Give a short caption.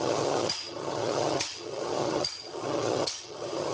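Ball-peen hammer striking a steel bracket on a lathe tool post held in a vise.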